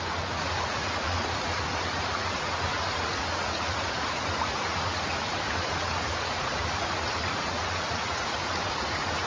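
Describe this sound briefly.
Shallow creek flowing over flat rock ledges and a small cascade, a steady, unbroken rippling of water.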